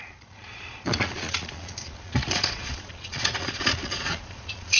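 Loose plastic Lego pieces clicking and rattling as a hand rummages through them: a run of irregular clinks, the loudest near the end.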